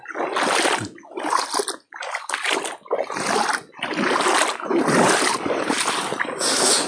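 Footsteps wading through shallow water, splashing and sloshing at a brisk walking pace of about two steps a second.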